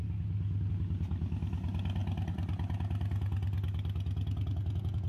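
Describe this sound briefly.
Harley-Davidson Softail Deuce V-twin motorcycle engine running loud with a rapid, lumpy pulse as the bike rides along the street.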